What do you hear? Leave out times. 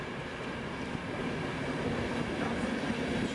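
ÖBB class 4020 electric multiple unit pulling into the station: wheels running on the rails under a steady motor hum.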